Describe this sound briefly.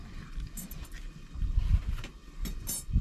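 Wind rumbling on the microphone, with scattered sharp clicks and knocks.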